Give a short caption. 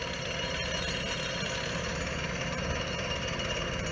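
Hydraulic vibratory pile driver clamped onto a large steel pipe pile, running with a dense, steady, rapid buzzing rattle as it vibrates the pile down.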